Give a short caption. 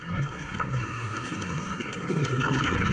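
Scuba diver breathing through a regulator underwater.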